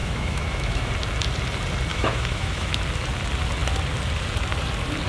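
Stuffed snails cooking on a wire grill rack: steady sizzling with scattered crackles and pops.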